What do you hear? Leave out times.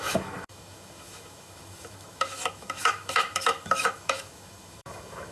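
Kitchen food-prep sounds: a knife scraping grated zucchini and carrot off a wooden chopping board into a glass bowl, and a fork clinking against the bowl.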